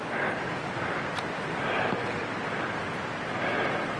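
Steady wind rushing over the microphone, starting suddenly, with two faint clicks in the middle.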